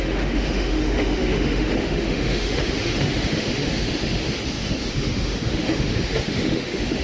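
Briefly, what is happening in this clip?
TEP70 diesel locomotive passing close.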